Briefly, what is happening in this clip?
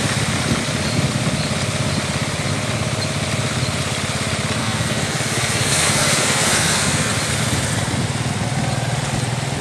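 Motorcycle engine running steadily while the bike rides through shallow floodwater, its tyres washing through the water.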